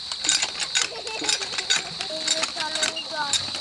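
Cast-iron hand water pump clanking as its handle is worked up and down, in a string of irregular metallic clicks and knocks, with short bursts of children's voices about halfway through.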